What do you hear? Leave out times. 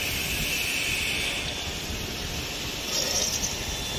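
Automatic screw head slotting machine (SRD5) running as it cuts slots in M2x4mm countersunk screw heads.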